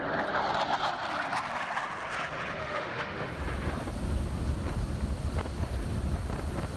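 A Blue Angels F/A-18 Hornet jet passing low overhead, its engine noise swelling loud and then fading. About three and a half seconds in this gives way to a steady low rumble of wind and aircraft noise inside a jump plane with its door open.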